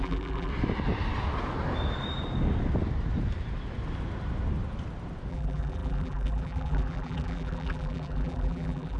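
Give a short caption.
Road traffic passing on a busy city avenue.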